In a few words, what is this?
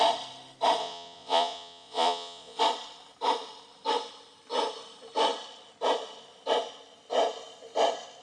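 model locomotive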